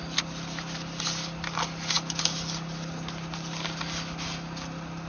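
Paper pages of a handmade junk journal being turned and handled: faint paper rustles and soft taps, several in the first half and one near the end, over a steady low hum.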